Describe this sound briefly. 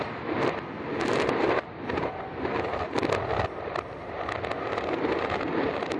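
Demolition collapse of a 31-story concrete-framed tower played backwards: a dense run of sharp cracks and pops over a steady rumbling roar of falling debris, the whole growing gradually louder.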